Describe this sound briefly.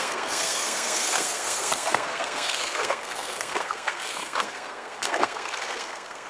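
Steady rush of river current.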